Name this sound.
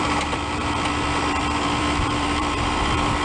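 air conditioner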